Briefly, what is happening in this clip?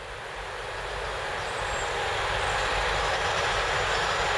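DB Class 189 electric locomotive hauling a container freight train, approaching on the track. Its rolling noise grows steadily louder as it nears.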